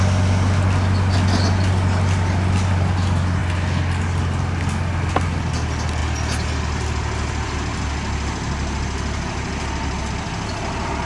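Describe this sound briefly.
Chance Sunliner parking-lot tram train with its tow-vehicle engine running.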